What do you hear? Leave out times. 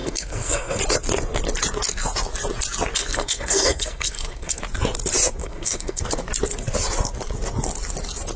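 Close-up eating sounds of a person gnawing and chewing spicy cured duck leg: frequent, irregular sharp crunches and chewing clicks.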